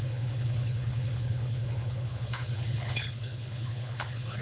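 Food sizzling on a hot teppanyaki griddle, with metal spatulas and a knife scraping and clicking against the steel surface a few times in the second half. A steady low hum runs underneath.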